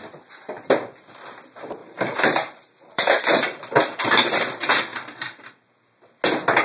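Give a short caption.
Wooden kitchen cabinets and shelving being torn down: repeated crashes, cracking and splintering of boards, irregular throughout.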